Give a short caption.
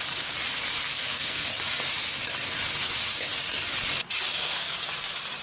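Stir-frying in a wok: a steady sizzle of food in hot oil, with frequent light clicks and scrapes of the spatula against the pan.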